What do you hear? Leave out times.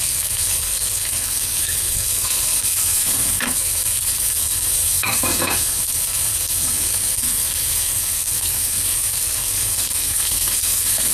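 Strips of cured meat, onion, carrot and bell pepper sizzling steadily in oil in a nonstick wok, with a constant high hiss and light crackling.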